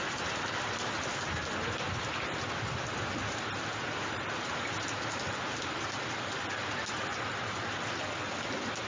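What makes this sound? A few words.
rain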